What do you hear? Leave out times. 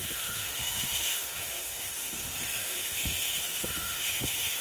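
Handheld power drill with a cylindrical grinding bit running against stone, smoothing the edges of a carved relief.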